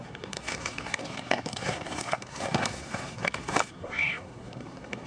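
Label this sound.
cat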